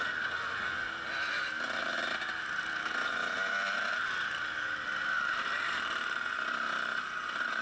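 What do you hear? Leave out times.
Small off-road motorcycle engine running along a dirt track.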